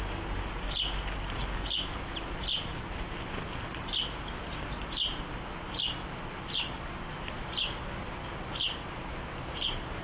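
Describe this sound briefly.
House sparrow chirping.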